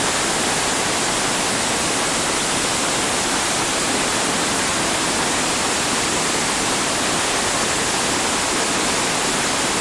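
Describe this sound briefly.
Steady, unbroken roar of whitewater pouring over bedrock drops on a creek.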